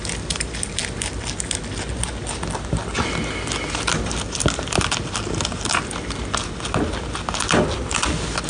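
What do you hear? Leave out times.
A Holland Lop rabbit chewing and tearing a cabbage leaf, with irregular crisp crunches and rustling of the leaf.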